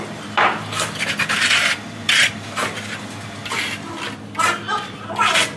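Steel notched trowel scraping and combing wet cement mortar across a floor, in repeated scraping strokes with a sharp knock about half a second in.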